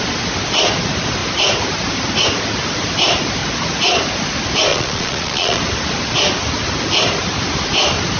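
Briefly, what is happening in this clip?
Kapalbhati breathing.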